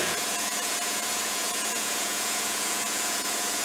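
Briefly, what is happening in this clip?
Hardinge GX-1000 CNC vertical machining centre running as its worktable traverses: a steady mechanical hiss with a held whining tone.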